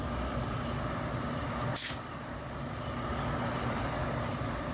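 NJ Transit electric locomotive running close by: a steady low rumble with a constant whine. About two seconds in comes a short, sharp hiss of air.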